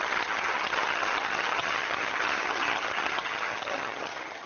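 Audience applauding, a steady dense clapping that fades away near the end.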